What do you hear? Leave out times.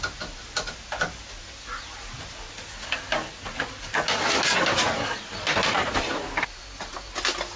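Chickens clucking briefly.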